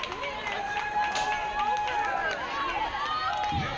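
Softball players and spectators shouting and calling out over one another, with a long drawn-out call near the start.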